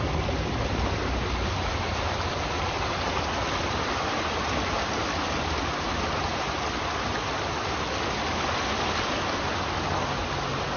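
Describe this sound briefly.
Muddy floodwater rushing and splashing over rocks down a rocky gully after heavy rain, a steady rush of water.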